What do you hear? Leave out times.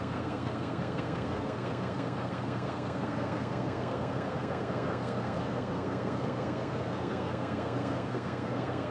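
Truck engine idling steadily close by, with an even, rapid chug.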